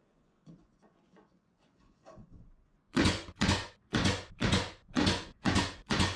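Pneumatic brad nailer firing seven times in quick succession, about two shots a second, driving brads through a thin wooden door-stop strip into a frame. It starts a little after two and a half seconds in, after some faint tapping and handling of the wood.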